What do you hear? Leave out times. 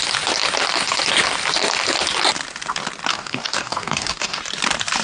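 Tent fabric being handled and shifted during pitching, a dense crinkling and rustling full of quick crackles.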